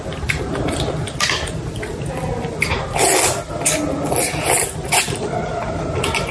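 Close-up eating of thukpa noodle soup with chopsticks: chewing and slurping, loudest about three seconds in as a mouthful of noodles is sucked up, with a few short sharp clicks between.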